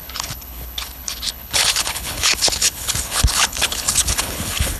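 Close handling noise: hands rustling and scraping over coins, paper penny rolls and the recording device, with scattered light clicks and one sharp knock about three and a half seconds in.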